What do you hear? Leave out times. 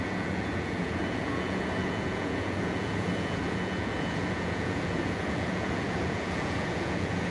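Steady rumble and hum of a railway station platform, an even noise with a low drone that does not change.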